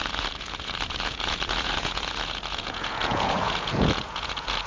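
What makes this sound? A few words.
car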